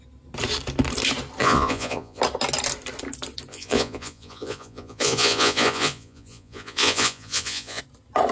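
A sealed plastic cotton candy cup being torn open, its stubborn lid crinkling and crackling in a run of short bursts with brief pauses between them.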